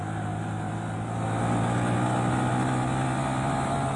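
A Yamaha Vixion's single-cylinder engine running steadily under way, with wind and road noise; the engine gets a little louder about one and a half seconds in.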